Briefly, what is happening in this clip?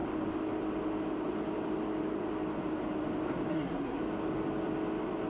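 2017 Jeep Renegade Trailhawk driving on a dirt road: steady running and road noise with a constant hum.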